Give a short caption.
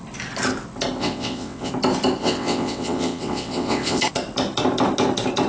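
Small metal wire whisk beating eggs into buttermilk in a glass bowl, its wires clicking rapidly and rhythmically against the glass.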